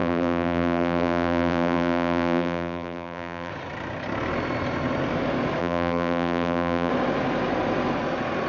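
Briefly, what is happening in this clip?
JCB 3DX backhoe loader's four-cylinder diesel engine running under working load.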